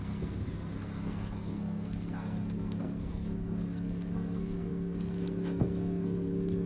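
Boat motor running steadily in reverse, a constant hum that grows slightly louder as the boat backs off the bank.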